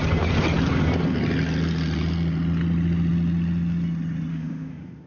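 Engine of an LMC Spryte tracked over-snow vehicle running steadily, with the crunch and clatter of its tracks over snow and broken ice; the sound fades out about five seconds in.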